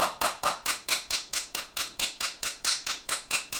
Sound effects > Human sounds and actions
A single person applauding or clapping.